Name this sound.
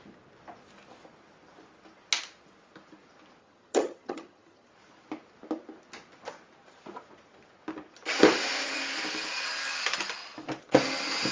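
power screwdriver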